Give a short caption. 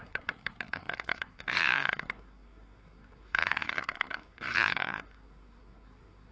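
Old wooden door creaking on its hinges as it is slowly pushed open: a stuttering run of clicks that drags into longer creaks, in several separate pulls with short pauses between.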